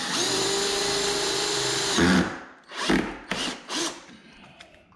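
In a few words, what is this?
cordless drill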